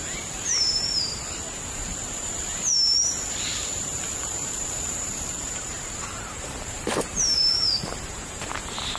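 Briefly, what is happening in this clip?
Jungle ambience: a steady high-pitched insect drone.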